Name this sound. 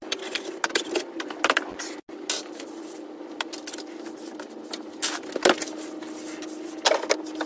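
moulding flask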